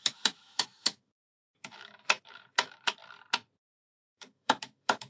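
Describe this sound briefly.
Small magnetic balls clicking sharply as they snap together, in quick clusters of clicks with short pauses between. Softer rattling of balls runs among some of the clusters.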